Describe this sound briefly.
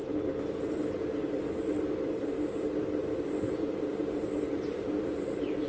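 Steady outdoor background noise with an even, machine-like hum.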